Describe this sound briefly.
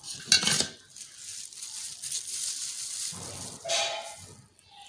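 A few knocks and clinks of kitchen dishes and utensils being handled.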